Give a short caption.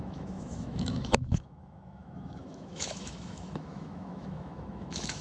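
Water sloshing and splashing as a hooked fish is worked alongside an inflatable boat.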